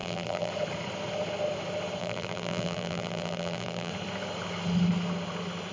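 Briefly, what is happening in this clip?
Pillar drill running as a mill.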